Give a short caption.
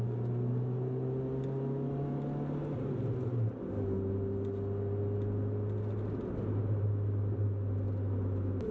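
A 1997 Honda Civic's four-cylinder engine droning steadily inside the moving car, with road noise underneath. The pitch creeps up as it accelerates.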